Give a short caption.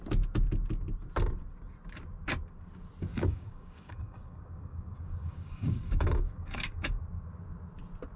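Push-button cabinet latches clicking and wooden cabinet doors being opened and pushed shut: an irregular string of sharp clicks and knocks.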